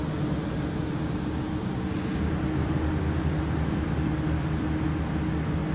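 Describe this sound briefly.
ABA plastic film blowing machine running: the steady drone of its extruders and air-ring blower, with a steady low hum.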